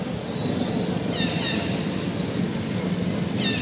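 Outdoor ambience of birds chirping: short, high, downward-gliding chirps in small groups about once a second, over a steady low background rumble.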